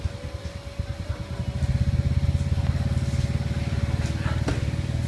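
A small engine running with a rapid low pulsing, growing louder about two seconds in, with a faint steady hum underneath.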